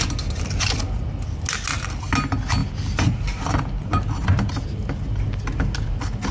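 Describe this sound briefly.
Irregular clicks, taps and light metal clatter from hands working on an opened car radio head unit, handling its ribbon-cable connectors and sheet-metal chassis, with a few sharper knocks.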